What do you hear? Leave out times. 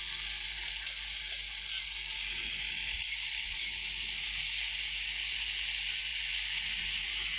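Tomy Dingbot toy robot's small electric motor and plastic gearbox running steadily: a whirr with scattered clicks from the gears, which are clogged with fluff and pet hair and, as the owner judges, need a good clean and regreasing.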